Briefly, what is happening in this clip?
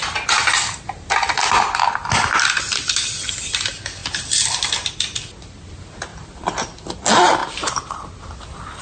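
Small plastic cases, squishy toys and a pouch handled close to the microphone: irregular bursts of crinkling, crunching and clicking as they are turned over, opened and squeezed, with quiet gaps between.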